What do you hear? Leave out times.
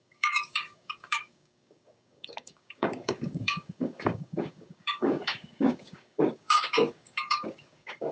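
A person moving about: a few light clicks.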